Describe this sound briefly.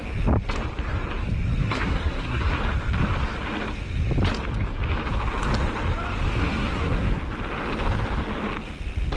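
Mountain bike riding fast down a dirt trail: a steady low rumble of wind buffeting the camera microphone, with tyres rolling on dirt and frequent sharp knocks and rattles as the bike hits bumps.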